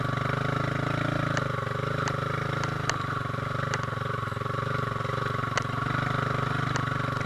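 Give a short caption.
Yamaha R15 V3's 155 cc single-cylinder engine running at a steady note as the motorcycle rides a rough dirt track, with scattered clicks and rattles.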